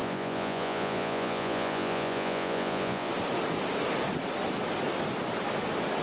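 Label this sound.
river rapids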